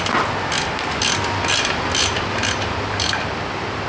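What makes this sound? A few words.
ratchet wrench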